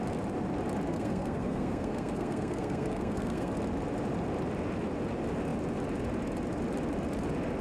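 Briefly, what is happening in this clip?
Steady engine and road noise inside the cabin of a moving vehicle, an even low rumble that does not change.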